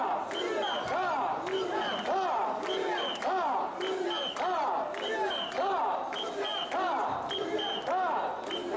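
Mikoshi carriers shouting a rhythmic chant in unison as they shoulder the portable shrine, a dense mass of voices rising and falling on each beat. Short high whistle blasts, in pairs about once a second, keep time over the chanting.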